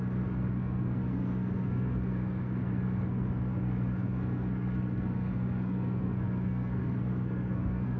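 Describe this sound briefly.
Steady cabin noise of a car cruising on a highway, heard from inside: engine and tyre drone with a constant low hum, unchanging in level.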